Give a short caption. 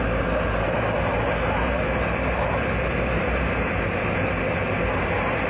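Steady engine and road rumble inside the cabin of a moving UV Express passenger van. Faint voices or a radio can be heard under it.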